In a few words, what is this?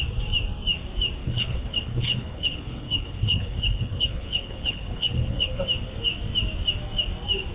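animal chirping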